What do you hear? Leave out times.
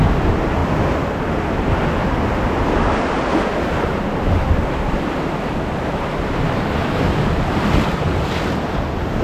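Whitewater rushing and churning steadily around a river-rapids raft as it floats down a concrete rapids channel, heard from on board, with wind buffeting the microphone.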